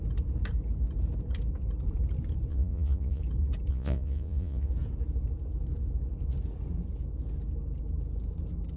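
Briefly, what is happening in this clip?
Low, steady engine and road rumble heard inside a moving car's cabin, growing gradually quieter, with a few light clicks and rattles.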